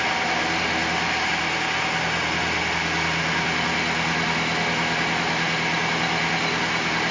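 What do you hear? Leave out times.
Vertical milling machine running steadily.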